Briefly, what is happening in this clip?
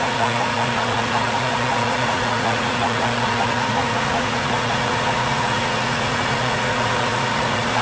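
Metal lathe spinning at 320 RPM with a steady hum and even hiss as a hand-fed, half-inch-wide high-speed steel form tool cuts a wide undercut in 316 stainless steel. The cut runs smoothly without chatter, the sign of a tool relieved in the center.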